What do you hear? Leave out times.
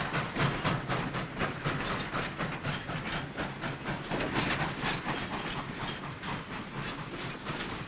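Steam locomotive working with rapid, even exhaust chuffs.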